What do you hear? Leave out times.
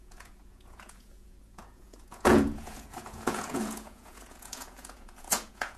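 Cardboard Oreo cookie boxes knocked down and handled on a table with a series of sharp knocks.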